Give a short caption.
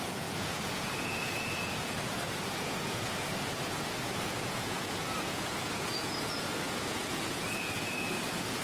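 Steady rush of a large rocky waterfall in heavy flow, a dense even noise.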